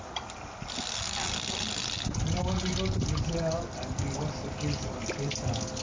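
Tiered garden fountain trickling and dripping, with a short hiss about half a second in.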